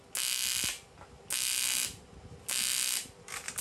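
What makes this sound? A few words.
TIG welder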